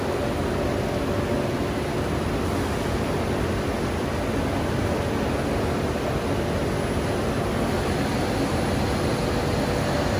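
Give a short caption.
Extrusion lamination line for BOPP film running: a steady machinery hum with a faint constant whine through it.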